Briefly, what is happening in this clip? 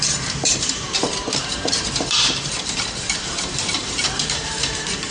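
Wire whisk beating cornstarch into eggs and water in a plastic bowl, with quick irregular clicks and scrapes of the whisk against the bowl.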